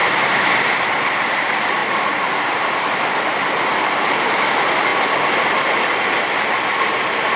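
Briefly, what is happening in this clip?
Miniature park train rolling along its track, heard from a rear passenger car: a steady rolling noise of the cars' wheels on the rails.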